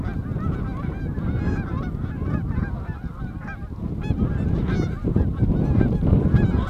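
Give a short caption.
A large flock of Canada geese honking overhead: a dense, continuous clamour of many overlapping calls, with wind rumbling on the microphone.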